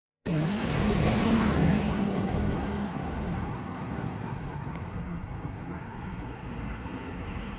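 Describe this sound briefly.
Street traffic, mostly motorcycles, passing one after another.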